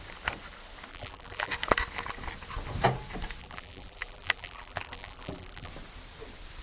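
Handheld camera being moved about: irregular light clicks and rustles over a steady hiss.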